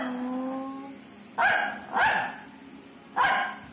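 A small Shih Tzu barking sharply four times: once at the start, twice in quick succession in the middle, and once near the end. These are demand barks, begging for bread.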